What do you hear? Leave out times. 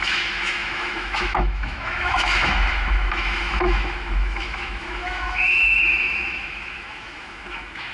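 Ice hockey play close to the goal: skates scraping the ice and sharp cracks of stick and puck.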